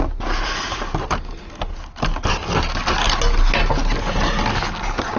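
An old card-and-plastic blister pack being worked open by hand: rustling and scraping of the cardboard, with scattered clicks and knocks on a wooden tabletop.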